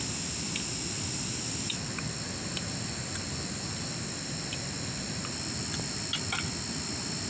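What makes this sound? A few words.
crickets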